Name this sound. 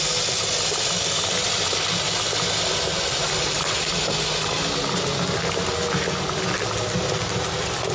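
footsteps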